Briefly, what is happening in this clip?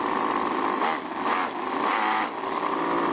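Conley quarter-scale 50cc four-stroke V8 model engine, glow-plug fired on nitromethane fuel, running loud and fast. It is revved up and down several times.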